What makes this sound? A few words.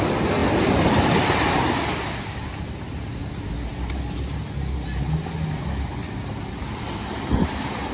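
ocean waves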